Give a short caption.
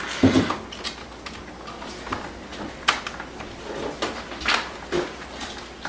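Scissors snipping at a plastic bag of frozen blueberries, with the plastic crinkling.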